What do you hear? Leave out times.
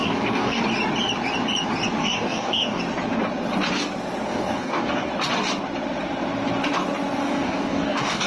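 Caterpillar 306E2 mini excavator running, its diesel engine steady under frequent metal clanks and knocks as the boom and bucket work.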